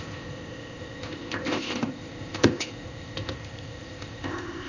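A few scattered clicks and taps, then near the end a short buzz from a PC floppy drive as its head steps and it starts reading the next installation disk.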